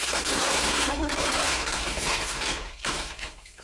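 Rustling and crinkling of folded clothes and their packaging being handled and lifted out of a box, loudest about a second in and dying away near the end.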